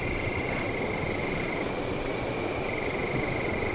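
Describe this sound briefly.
Steady chorus of calling animals.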